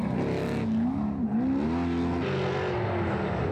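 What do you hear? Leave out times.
Off-road race engines of a monster buggy and a trophy bug.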